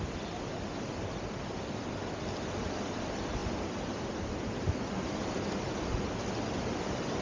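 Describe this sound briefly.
Steady rushing of a waterfall, growing gradually louder, with a few small clicks and knocks over it.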